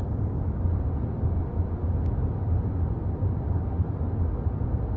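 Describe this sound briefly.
Steady low rumble of car cabin noise, heard from inside a car in slow stop-and-go city traffic.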